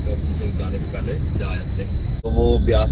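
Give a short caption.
Steady low rumble of a car's engine and road noise heard inside the moving car's cabin.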